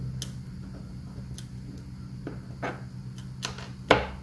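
Irregular light clicks and ticks of a small screwdriver and screws against a 3D-printed plastic case, about eight in all, with one sharper click about four seconds in.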